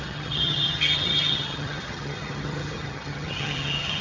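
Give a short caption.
Dense city street traffic: a steady rumble of engines with frequent short, high-pitched vehicle horn honks from several vehicles, coming in clusters throughout.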